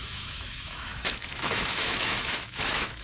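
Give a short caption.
Cardboard box and plastic wrap rustling and crinkling as a new aluminium radiator is unpacked.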